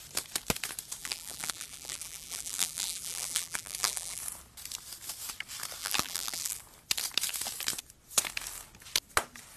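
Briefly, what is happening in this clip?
Paste-coated floral foam crushed and crumbled by hand: a dense run of crisp crunching and crackling with frequent sharp cracks.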